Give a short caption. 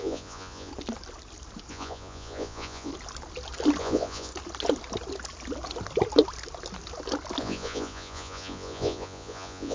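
Water lapping and splashing in irregular small plops and knocks.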